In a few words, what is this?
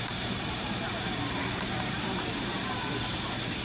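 steam locomotive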